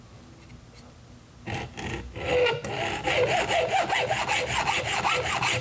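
Hacksaw cutting through aluminium compressed-air pipe. Quick rasping back-and-forth strokes, about five a second, start about one and a half seconds in, each with a wavering ringing tone from the blade and pipe.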